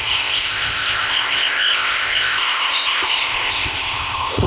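Outdoor rural ambience: a steady hiss over a low hum. A rapid run of high chirps, several a second, lasts for about the first two seconds, and a few faint knocks come later.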